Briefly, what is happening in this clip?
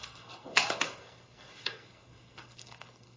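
Takeout food packaging being handled: a cardboard box opened and an aluminium foil tray with a plastic lid lifted out and uncovered, giving a string of rustles, crinkles and light clatters.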